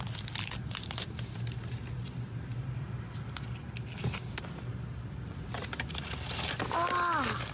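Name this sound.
plastic wrapper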